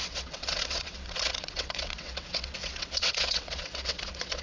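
Pieces of a 3D-printed nylon twisty puzzle, an unbandaged Helicopter Cube, clicking and scraping against each other as its faces are turned by hand, in a few short bursts.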